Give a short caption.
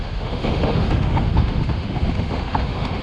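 Enduro mountain bike riding down a rough trail: tyres rolling over dirt and rocks and the bike rattling and knocking over bumps, with wind noise on the microphone.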